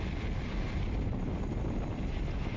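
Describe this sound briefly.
Wind buffeting the microphone of a moving scooter, a loud, steady rumble, with road noise underneath.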